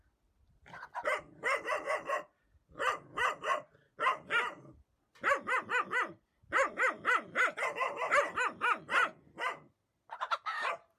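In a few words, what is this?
dog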